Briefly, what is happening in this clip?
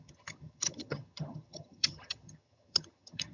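Paper being handled close to the microphone as a paper strap is folded and pressed onto the back of a paper puppet with tape: quiet, irregular soft clicks and crinkles.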